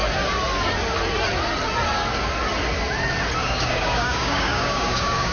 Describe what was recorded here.
Festive event at Brno reservoir. Fireworks (shortened, provided by the Theatrum Pyroboli) and walk (with people) through an amusement park (by the reservoir). Binaural recording, listen through decent headphones. Soundman OKM Studio II microphones, Soundman A3 preamp. HRTF corrected, dynamic is lowered using multiband tool.